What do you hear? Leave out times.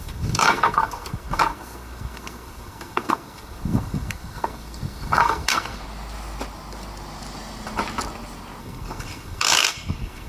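Wooden pallet being taken apart with a steel lever-type pallet breaker: deck boards levered up off their nails with cracks and creaks, and freed boards clattering down onto the pallet and paving slabs. An irregular string of sharp knocks and cracks with quieter gaps between.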